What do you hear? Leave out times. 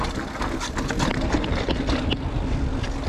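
Mountain bike descending a steep, rocky trail: tyres crunching over dirt and rock, with the bike rattling and knocking over the bumps.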